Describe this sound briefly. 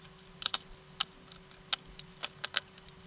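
Small blocks being set down on a tabletop one after another: a quick, irregular run of sharp clicks and taps, over a steady faint hum that starts and stops with them.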